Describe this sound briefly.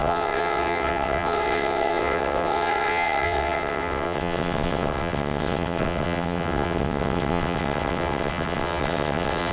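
Steady running noise of the ferry as it comes in to the wharf.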